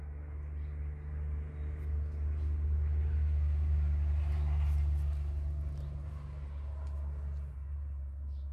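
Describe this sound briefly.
A motor vehicle's engine rumbling past.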